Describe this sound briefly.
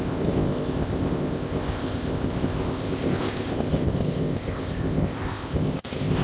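Heavy wind buffeting on the microphone of a moving vehicle, with road and traffic noise underneath.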